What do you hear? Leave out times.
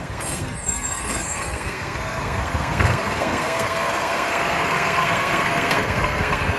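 Acco side-loader garbage truck's diesel engine running while its hydraulic arm lifts a wheelie bin, tips it over the hopper and lowers it again, with a few knocks.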